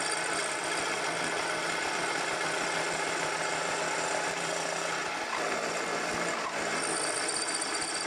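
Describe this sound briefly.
Metal lathe turning a connecting-rod blank, with the cutting tool taking metal off the spinning bar.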